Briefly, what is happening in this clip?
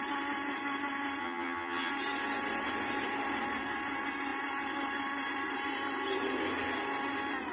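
Electric Sujata mixer-juicer blending pineapple into juice.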